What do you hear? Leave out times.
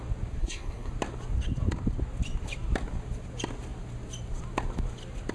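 Tennis ball struck by racquets and bouncing on a hard court in a practice rally.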